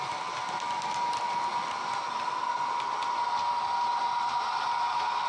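Sound decoder of a model Class 86 electric locomotive, played through its small speaker: a steady rush of traction blower fans with a steady whine, growing slowly louder as the model approaches.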